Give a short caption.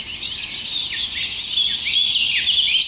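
Many small birds chirping at once: a dense chorus of quick high chirps and short downward-sweeping notes.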